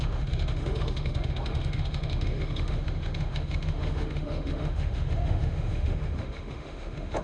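Two men talking at a distance over a steady low rumble, which eases off near the end.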